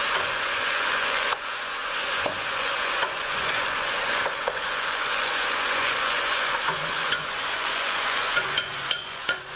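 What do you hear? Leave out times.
Seasoned oxtails sizzling as they brown in hot oil in a pot, turned with a wooden spoon that scrapes and knocks against the pot.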